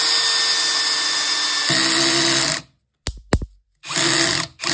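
Cordless brushless drill driver driving a screw with its clutch set to 15. The motor runs with a steady whine, its sound changes about one and a half seconds in as the screw seats, and it stops. Two sharp knocks follow, then two more short bursts of the drill.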